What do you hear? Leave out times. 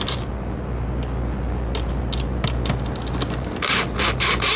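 Screwdriver working a screw into a small plastic LED light box on a wall: a few soft clicks.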